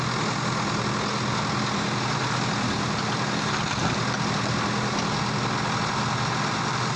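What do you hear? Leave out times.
Bull HD76 backhoe loader's diesel engine running steadily.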